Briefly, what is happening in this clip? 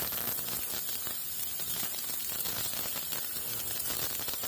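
Steady, loud static-like hiss with a faint low hum underneath.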